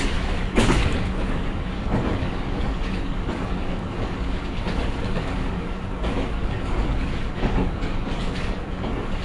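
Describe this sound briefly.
JR East E127 series 0 electric train running at about 60 km/h, heard from inside the passenger cabin.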